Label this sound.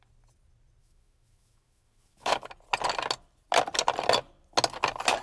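angle grinder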